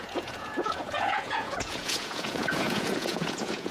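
A flock of chickens clucking, with many short scratchy clicks scattered among the calls.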